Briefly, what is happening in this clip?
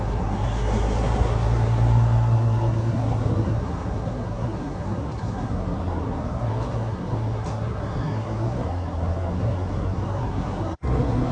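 Caterpillar C15 Acert diesel of a 2011 Peterbilt 389 pulling under way through an 8-inch straight pipe, heard through the open driver's window.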